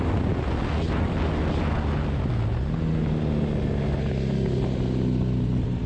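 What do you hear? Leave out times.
Onboard sound of a motorcycle engine at track pace, with wind rush over the microphone at speed. The engine note drops as the bike slows from about 60 to 35 mph for a corner.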